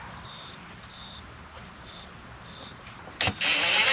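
Cordless drill/driver spinning up about three and a half seconds in and running with a rising whine, after a click. Before it, only faint background with a few short high chirps.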